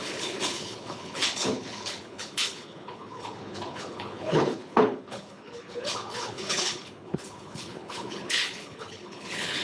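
Clinking, rattling and knocking as a glass-fronted ward cabinet is opened and a metal-framed folding privacy screen is pulled around a hospital bed. The clatters are irregular and loudest near the middle, with short swishes of curtain fabric near the end.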